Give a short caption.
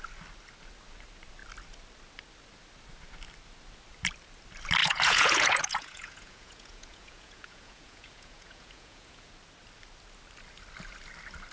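Seawater sloshing and gurgling against a GoPro's waterproof housing at the surface.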